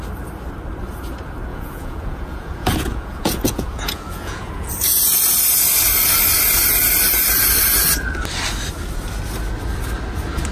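A spray hisses in one steady burst of about three seconds, starting about four and a half seconds in and cutting off abruptly. A few short metallic knocks come shortly before it, over a low background rumble.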